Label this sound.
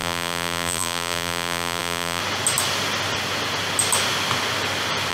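computer mouse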